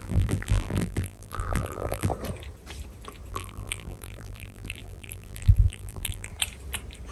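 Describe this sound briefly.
A cat eating wet cat food from a small ceramic bowl: faint, quick chewing and lapping clicks.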